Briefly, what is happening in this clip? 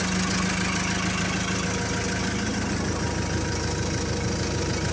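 Kubota M108S tractor's diesel engine idling steadily.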